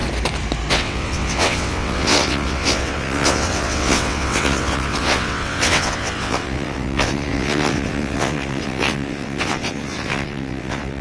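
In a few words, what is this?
footsteps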